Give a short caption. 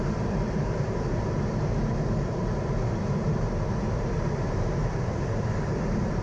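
Steady noise of a jet fighter in flight, engine and airflow heard from aboard the aircraft.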